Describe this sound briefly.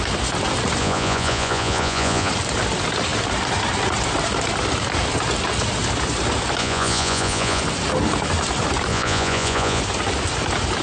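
Wood fire crackling and pig's liver sizzling on a wire grill over it: a steady patter of small pops and crackles.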